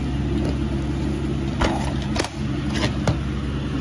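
Clicks and taps of a plastic DVD case being picked up and handled, four or so, the loudest about two and a half seconds in, over a steady low hum.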